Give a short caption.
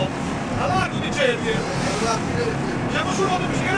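Indistinct talking over the steady low running of a boat's engine.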